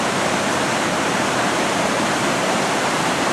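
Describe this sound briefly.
Whitewater rapids rushing, a loud, steady noise of churning river water.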